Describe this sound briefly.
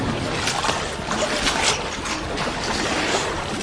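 Shallow water splashing and sloshing irregularly as people crawl through it.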